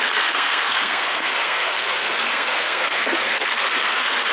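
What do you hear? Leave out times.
Steady rushing of running water, like a stream.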